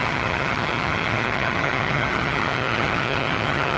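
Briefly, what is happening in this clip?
Jet airliner's engines during a landing.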